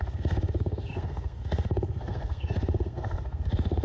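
Cougar purring, a rapid even rattle that swells and eases with each breath in and out, the sign of a content cat.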